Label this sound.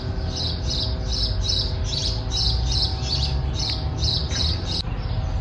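bird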